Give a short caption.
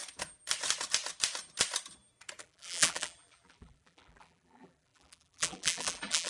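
1930s Underwood portable manual typewriter being typed on.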